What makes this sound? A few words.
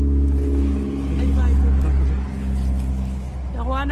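vehicle engine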